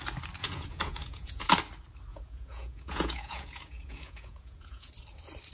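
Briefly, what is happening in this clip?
Humidifier freezer frost being chewed close up: irregular, crisp crunches of powdery ice, a few of them much louder than the rest.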